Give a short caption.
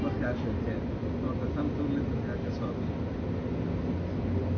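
Steady low engine hum heard from inside a London double-decker bus, with passengers talking quietly in the background.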